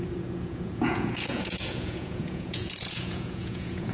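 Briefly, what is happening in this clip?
Short, separate bursts of clicking and clinking from hand tools and metal brake parts being handled, several times with quiet gaps between.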